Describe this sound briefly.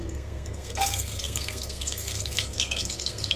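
Whole spices crackling and spitting in hot oil in a pressure cooker.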